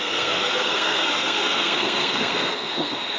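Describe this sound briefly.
TransPennine Express Siemens Desiro multiple unit running into the platform right past the listener: a steady high whine over the rumble of wheels on rail.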